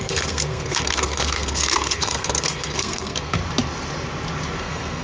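Foil hockey card pack wrapper being torn open and handled, a run of sharp crackles and ticks that eases off near the end.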